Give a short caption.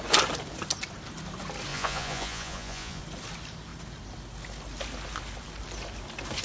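Steady low rumble with a few sharp knocks of workers handling a wooden boat's launching cradle and cable on a slipway.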